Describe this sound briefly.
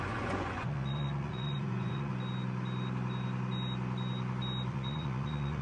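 Sailboat's inboard diesel engine running with a steady drone.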